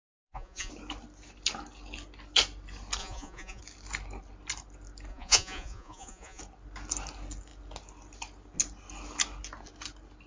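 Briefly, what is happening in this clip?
Close-miked biting and chewing of whole roast suckling pig (lechon de leche), full of sharp crunchy clicks and wet mouth sounds, over a steady low hum.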